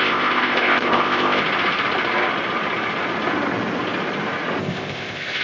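Twin piston engines of a bomber droning steadily, an even noisy drone with no breaks.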